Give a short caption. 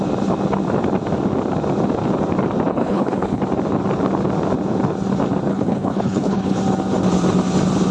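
Engine of the motorboat carrying the microphone, running steadily under way, with wind buffeting the microphone and water rushing past.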